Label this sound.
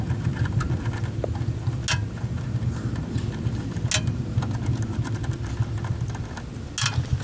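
wheel hub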